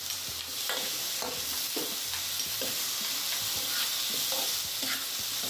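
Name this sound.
stir-frying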